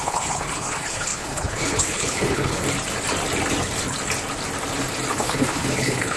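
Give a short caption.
Water running from a kitchen tap into a glass pitcher.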